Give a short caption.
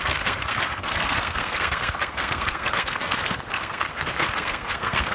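Wind rushing over the camera microphone of a motorcycle at motorway speed: a loud, steady, crackling hiss that buries the engine and tyre sound.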